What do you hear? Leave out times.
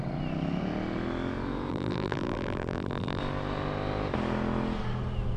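KTM 790 Adventure R's parallel-twin engine running under way, revs climbing loudly as it accelerates.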